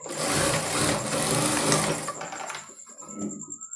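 Industrial straight-stitch sewing machine running fast as it stitches thread piping onto a blouse neckline. It runs for about two seconds, then slows and stops about three seconds in.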